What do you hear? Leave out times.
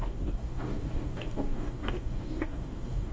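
A person chewing and biting fast food close to the microphone, with scattered sharp mouth clicks and soft crunches.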